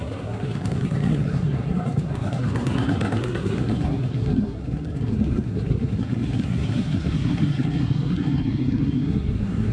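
Car engine idling steadily, with voices in the background.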